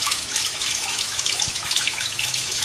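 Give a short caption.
Water from a tilted clay pot trickling and splashing down over stacked stones into a small basin of a homemade garden fountain. It makes a steady, even splashing sound, dotted with many small drips.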